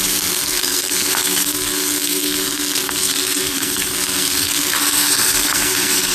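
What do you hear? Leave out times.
Trout fillet frying in oil, butter and garlic in a pan.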